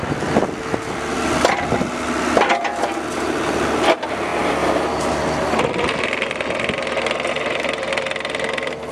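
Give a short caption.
Kubota KX71-3 mini excavator travelling on rubber tracks over gravel: the diesel engine runs steadily under frequent crunching of stones and knocks from the undercarriage. The right track makes a popping, not-quite-smooth noise, which the seller takes for something out of adjustment or a bearing.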